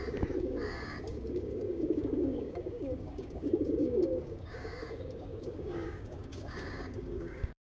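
Domestic pigeon cooing again and again, a low warbling coo, with a few short higher-pitched sounds between the coos. It stops abruptly just before the end.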